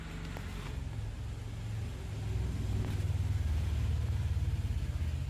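A low, fluttering rumble that swells to its loudest in the middle and eases off near the end.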